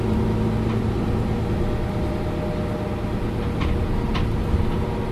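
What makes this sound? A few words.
bus engine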